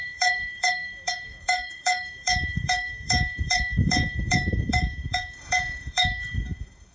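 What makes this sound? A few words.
cowbell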